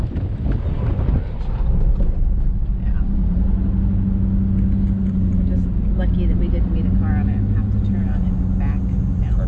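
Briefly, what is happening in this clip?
Car driving slowly across a wooden-plank suspension bridge deck, its tyres rumbling and clattering over the loose boards, with the engine running beneath.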